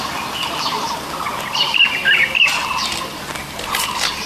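A small bird chirps a few quick times about two seconds in, over a steady hiss of a thin stream of hot water poured from a kettle into a pour-over coffee dripper.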